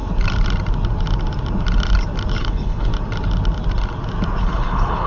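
Steady low rumble of a moving car's engine and tyres, picked up inside the cabin by a dashcam while driving.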